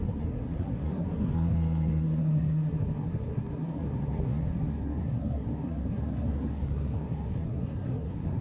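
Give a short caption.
Engine and road noise of a vehicle cruising on a highway, heard from inside the cab: a steady low drone that rises and falls a little.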